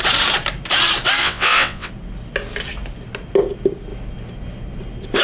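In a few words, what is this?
drill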